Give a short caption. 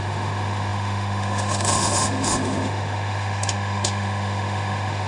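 A few handling clicks at the lathe.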